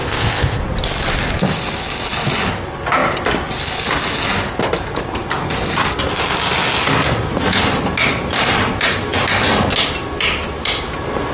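Metal tools clicking, clanking and ratcheting as a mechanic works on a motorcycle: irregular clicks with a sharper knock about one and a half seconds in and a run of quick clicks near the end.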